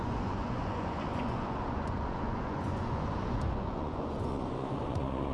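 Steady city road traffic: motor vehicles, including a truck, passing through an intersection.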